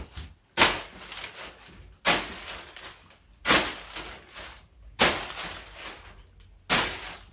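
Plastic carrier bag crinkling as it is tossed up and caught one-handed: five sharp rustles about a second and a half apart.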